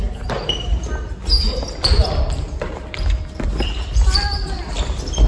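Athletic shoes squeaking on a wooden gym floor, with thuds of footfalls and sharp racket hits on the shuttle during a badminton rally.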